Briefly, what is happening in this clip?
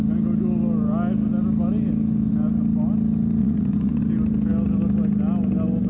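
ATV engines running steadily near idle, with a few brief revs, while voices talk faintly in the background.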